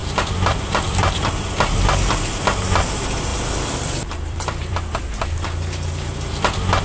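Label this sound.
CV joint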